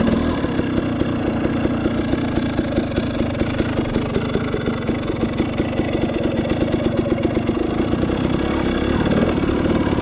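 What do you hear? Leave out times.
Off-road dirt bike engine running as the bike climbs a rough trail, its revs rising and falling.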